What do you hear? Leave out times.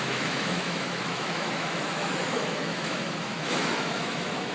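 Water in a cruise ship's pool sloshing and surging as the ship rolls in rough seas, spilling over the pool edges in a steady, loud rush.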